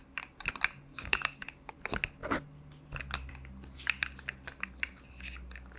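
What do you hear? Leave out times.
Segmented plastic slug fidget toy being bent and twisted close to the microphones, its jointed segments making rapid, irregular small clicks and crackles.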